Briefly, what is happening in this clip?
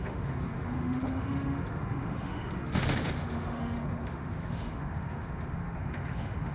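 Backyard hens making low, drawn-out crooning calls.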